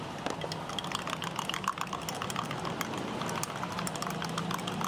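Metal spoon clinking quickly and repeatedly against a drinking glass as a drink is stirred, over a steady low hum of idling engines and traffic.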